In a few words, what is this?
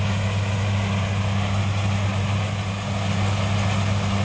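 combine harvester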